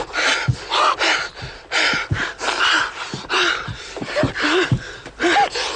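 Heavy, rapid gasping breaths, about two a second, with a few short whimpering voice sounds near the end, from a person being held by force with a hand over the mouth.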